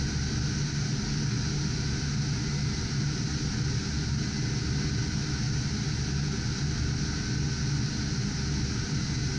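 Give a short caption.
Cooling fans of a twelve-GPU GTX 1080 Ti mining rig running steadily: a constant rushing noise with a few faint, steady high tones in it.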